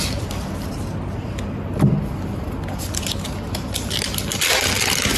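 Foil booster pack of trading cards being opened: a soft knock about two seconds in, then loud crinkling and tearing of the foil wrapper near the end.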